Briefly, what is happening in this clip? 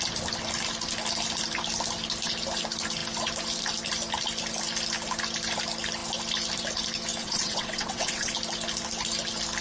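Steady sound of running, trickling water over a low, steady hum of several tones.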